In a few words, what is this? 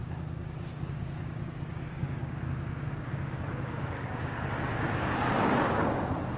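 motorcycle engine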